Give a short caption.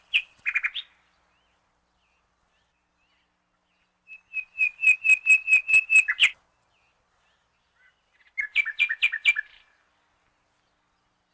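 Bird chirping from a looped recording.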